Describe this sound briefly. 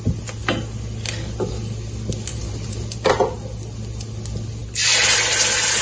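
Oil frying gently in a steel pan, with a wooden spatula knocking against the pan a few times.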